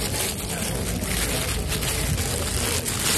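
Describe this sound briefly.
Thin plastic produce bag rustling and crinkling close to the microphone while it is handled, over a steady rumbling noise.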